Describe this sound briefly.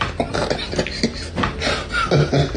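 A man laughing in short, uneven spurts, without words.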